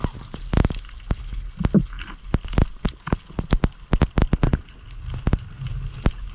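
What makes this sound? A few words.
underwater clicking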